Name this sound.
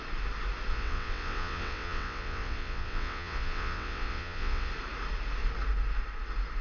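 skiing wind noise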